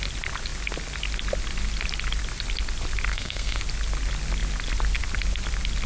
Nationale Park Hoge Veluwe, Netherlands - Deelensewas underwater
2 Hydrophones. water stuff (?) and helicopter.
Ede, Gelderland, Nederland, 26 May 2020